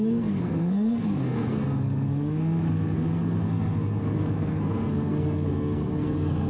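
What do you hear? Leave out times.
A 1999 Polaris snowmobile's two-stroke engine running while riding along a trail.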